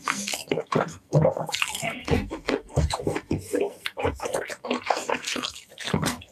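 Close-miked eating sounds: wet chewing and lip-smacking as roast meat and rice are eaten by hand. It comes as a rapid, irregular stream of moist clicks and crackles.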